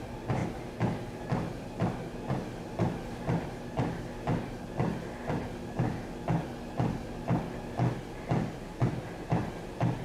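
Footfalls of a runner on a Sole F89 treadmill deck, about two even thuds a second, over the steady hum of the moving belt and motor.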